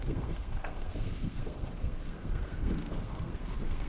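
Wind buffeting an action camera's microphone over the rumble of mountain bike tyres rolling on a grassy dirt track, with a few short rattles and clicks from the bike.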